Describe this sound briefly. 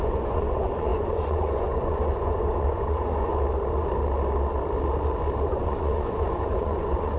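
Steady drone of wind and road noise from a vehicle riding along.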